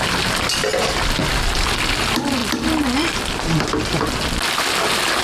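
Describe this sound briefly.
Battered Korean fritters (twigim) frying in a large steel deep fryer of hot oil: a steady sizzle.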